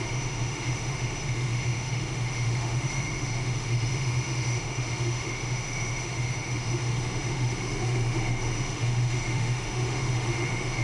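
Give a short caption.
Jet aircraft engines running steadily on an aircraft carrier's flight deck during catapult launch operations: a loud, even noise with a high whine held throughout.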